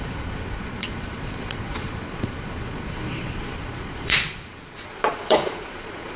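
2019 Apple AirPods charging case being handled: a few faint clicks, then a sharp snap about three and a half seconds in as the magnetic lid shuts, followed a second later by two quieter knocks as the case is set down on the table.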